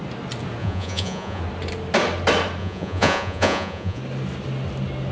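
Four sharp metallic clanks, in two quick pairs about a second apart, as tools meet the removed cast steering box on the workbench, over a steady low hum.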